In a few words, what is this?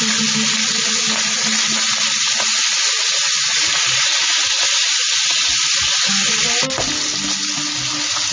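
frying fish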